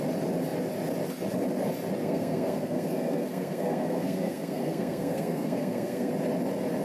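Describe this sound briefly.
Gas forge burner running with a steady roar.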